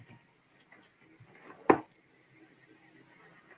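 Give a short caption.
Clicking at a computer while operating meeting software.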